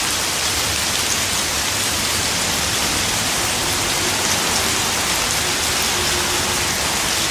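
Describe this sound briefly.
Light rain falling steadily on trees and ground, with faint ticks of single drops over a steady hiss and a faint low hum underneath.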